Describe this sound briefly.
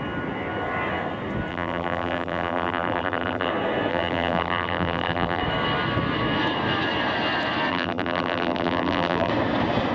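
Airbus A320-214's twin CFM56 turbofans at takeoff thrust through the takeoff roll and climb-out. A high fan whine slides down in pitch as the jet passes.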